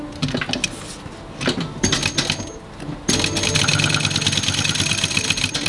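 Mitsubishi Electric industrial sewing machine stitching leather: a short burst of stitches about two seconds in, then a longer run of rapid, even stitching with a steady high whine from about three and a half seconds in, stopping near the end.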